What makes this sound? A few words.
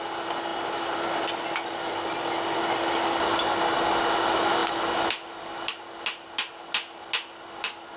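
hammer on anvil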